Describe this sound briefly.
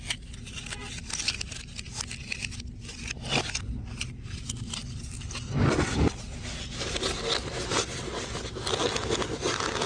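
Printed foam-board 3D puzzle pieces being handled, pressed and slotted together: a run of small clicks, scrapes and rustles.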